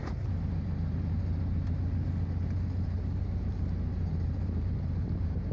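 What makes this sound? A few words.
boat engine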